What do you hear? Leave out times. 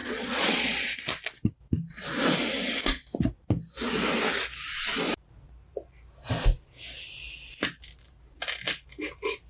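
A knife slicing through moulded kinetic sand.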